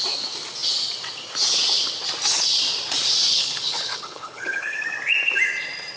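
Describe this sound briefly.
High-pitched animal calls.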